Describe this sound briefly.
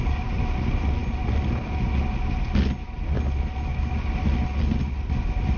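Steady road rumble of wheels rolling fast down an asphalt road, heaviest in the low end, with a few steady humming tones over it.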